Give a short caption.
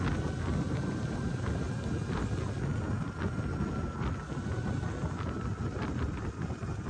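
Wind buffeting the handlebar-mounted microphone of a moving Sur-Ron electric dirt bike, with a thin motor whine drifting slightly up and down in pitch as the speed changes, and occasional light clicks.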